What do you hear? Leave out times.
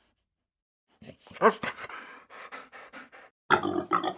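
A dog barking and whining in short bursts of gliding calls.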